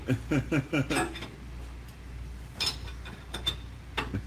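A few sharp metallic clinks of hand tools against metal, the loudest about three seconds in, with a few lighter taps after it. There is low background talk or a chuckle in the first second.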